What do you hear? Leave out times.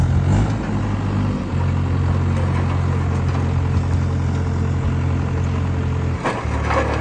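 Mahindra 475 DI tractor's diesel engine running and revving as it works the trailer's tipping hydraulics.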